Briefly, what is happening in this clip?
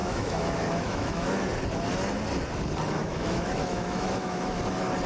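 Arctic Cat Panther 570 snowmobile's two-stroke twin engine running under way at a steady cruise, its note rising and falling slightly as the throttle varies.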